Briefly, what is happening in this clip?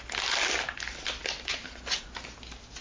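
A plastic powder packet crinkling as it is torn open and handled, with scattered clicks.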